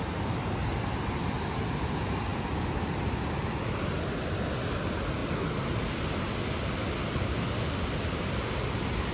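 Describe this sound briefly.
Steady rushing of a swollen river in flood, thick with mud and stones.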